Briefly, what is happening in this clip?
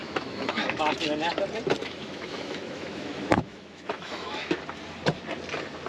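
Footsteps and gear knocking on large rock boulders as someone clambers over them carrying a landing net: scattered sharp clicks and knocks over a steady background hiss, with faint voices now and then.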